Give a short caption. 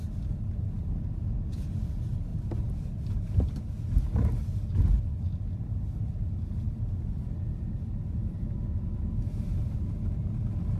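Car cabin noise while driving: a steady low rumble of engine and road heard from inside the car.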